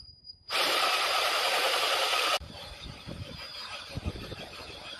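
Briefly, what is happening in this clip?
Cordless drill driving a hole cutter through wet steel plate.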